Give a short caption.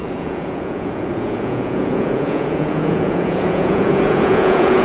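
Moscow metro train in the station.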